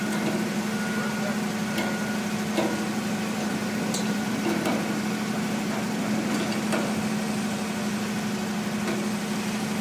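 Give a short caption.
Toyota forklift engine idling steadily, with a few faint clicks over it.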